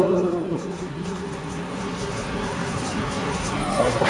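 Whiteboard marker writing on a whiteboard: faint strokes of the marker tip as a word is written out.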